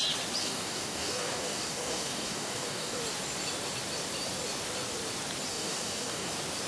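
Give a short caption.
Alpacas humming softly, a series of short rising-and-falling hums, over a steady hiss of light rain.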